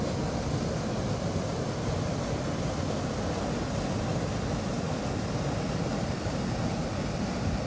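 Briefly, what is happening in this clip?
Mountain stream rushing over granite rock through a narrow channel and small waterfalls: a loud, steady rush of water.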